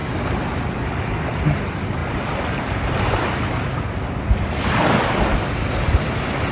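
Small waves lapping and washing on a sandy shore, with one wave washing in a little louder past halfway.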